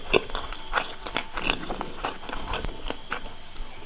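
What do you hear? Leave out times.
Close-miked crunching bites and chewing of a crispy fried dumpling.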